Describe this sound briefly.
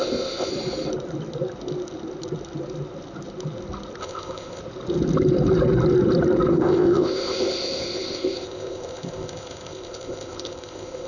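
Scuba regulator breathing recorded underwater.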